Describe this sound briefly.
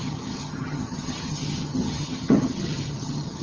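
Household cleaning by hand: a few sharp knocks and taps of objects being set down or bumped on a table.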